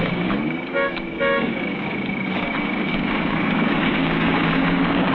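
A car horn gives two short toots about half a second apart, just after a sharp knock at the start. A car engine runs throughout and grows louder toward the end.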